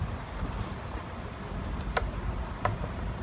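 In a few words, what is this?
slime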